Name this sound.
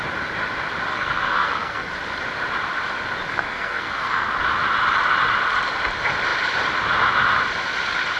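water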